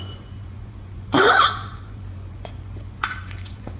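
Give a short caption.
Miniature poodle coughing in short bouts.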